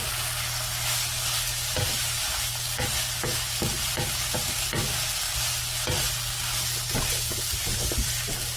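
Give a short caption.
Shiitake mushrooms, onion and carrot sizzling steadily as they are stir-fried in a nonstick frying pan, with a wooden spatula scraping and tapping the pan in irregular clicks over a steady low hum.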